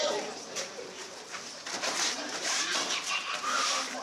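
Children sparring in kickboxing gloves in a small hall: a short loud vocal call at the start, then scattered thuds and slaps of punches, kicks and feet on the mat, with faint voices.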